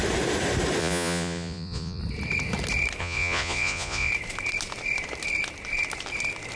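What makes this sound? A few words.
campfire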